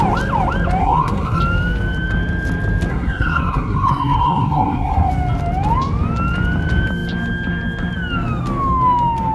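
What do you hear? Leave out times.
Ambulance siren heard from inside the moving vehicle.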